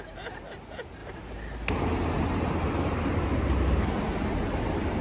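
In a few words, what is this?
rushing noise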